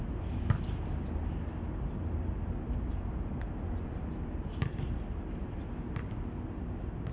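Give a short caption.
A basketball bouncing on a concrete court and striking the hoop and backboard: a scatter of sharp, irregular knocks over a steady low rumble.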